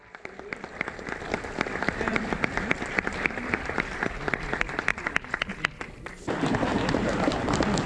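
Audience applauding, building from a few scattered claps into steady clapping, then growing louder about six and a half seconds in as voices from the crowd join in.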